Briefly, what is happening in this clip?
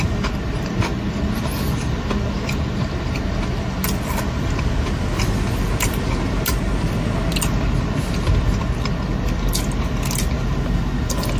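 A person chewing crispy breaded Nashville hot chicken tenders close to the microphone: scattered sharp crunching clicks and wet mouth sounds over a steady low rumble inside a car.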